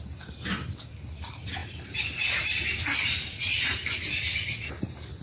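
African wild dogs at a kill giving short, high-pitched twittering and yelping calls, with a louder burst of noisy sound from about two and a half to four seconds in.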